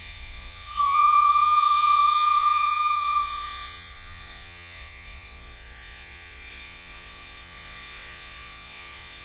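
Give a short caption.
Steam locomotive whistle sounding a chord of several notes.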